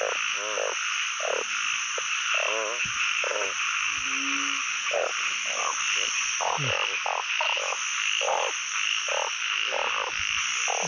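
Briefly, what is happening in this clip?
A dense chorus of frogs calling at a pond.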